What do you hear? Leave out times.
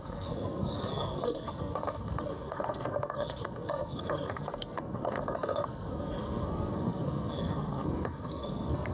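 Citi Bike being ridden, rattling and clicking over a steady rush of tyre and wind noise.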